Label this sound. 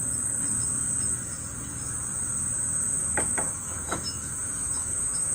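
cricket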